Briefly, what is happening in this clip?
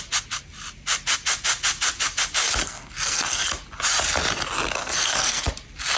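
Nano tape bubble of clear gel double-sided tape being squeezed and patted in the hands.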